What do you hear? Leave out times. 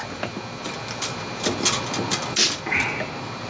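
Needle-nose pliers and small metal parts clicking against an outboard motor's powerhead as a plugged passage is probed: about four sharp, irregularly spaced clicks with faint handling noise between.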